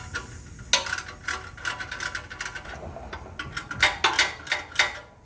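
Socket ratchet wrench clicking in short irregular strokes as a bolt is snugged down with a 10 mm socket, with a few louder clicks near the end.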